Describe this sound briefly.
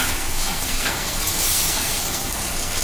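Chakli deep-frying in hot oil in a kadhai: a steady sizzle with scattered sharp crackles, over a low hum.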